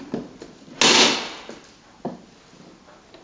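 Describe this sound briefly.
Capsule coffee machine being handled: a run of hard plastic clacks and knocks.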